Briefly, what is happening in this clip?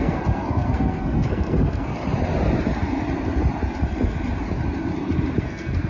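Road noise from a moving vehicle: a steady, heavy low rumble with a faint steady whine above it.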